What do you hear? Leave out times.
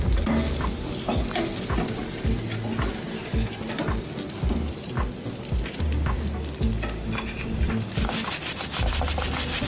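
Freshly glazed pork ribs, just out of the smoker, sizzling and crackling.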